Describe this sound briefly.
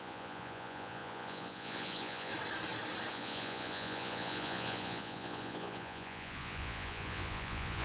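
Metal lathe boring a steel truck axle hub.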